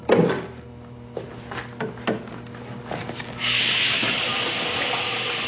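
Water spraying steadily onto a sheet of glass, rinsing off the laser-exposed light-sensitive coating to develop the pattern; the hiss starts suddenly about two-thirds of the way in. Before it, a few faint knocks over a low steady hum.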